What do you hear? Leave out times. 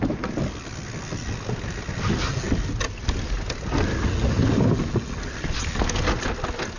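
Mountain bike rolling fast down a wooden plank boardwalk and onto a rocky dirt trail: tyres knocking irregularly over the slats and rocks and the bike rattling, with wind rumbling on the microphone.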